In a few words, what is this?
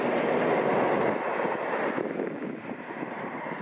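wind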